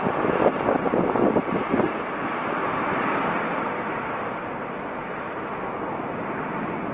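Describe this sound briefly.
Twin jet engines of an Airbus A330 running at high power as the airliner rolls away down the runway.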